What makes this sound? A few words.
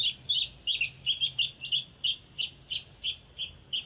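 duckling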